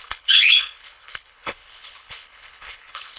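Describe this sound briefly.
Two dogs play-fighting with their mouths, making short high-pitched vocal noises in several separate bursts.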